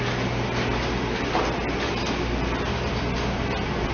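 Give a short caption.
Steady low hum of a quiet elevator lobby, with a few faint, irregular clicks from something nearby whose source isn't clear.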